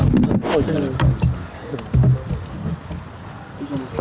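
Indistinct voices of people talking close by, with a few short clicks and knocks of handling.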